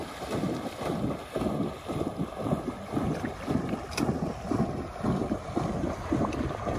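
A dog bounding through shallow water on a retrieve, splashing with each leap in a quick, even rhythm of about three splashes a second.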